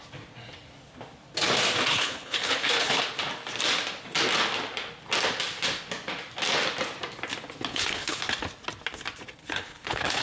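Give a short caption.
Rustling of a large plastic protein-powder bag and light knocks of a scoop as protein powder is scooped into a shaker bottle.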